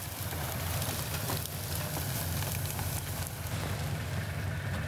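Chevrolet Trailblazer's engine running as the SUV ploughs through deep snow and brush, a steady low drone under an even crackling hiss.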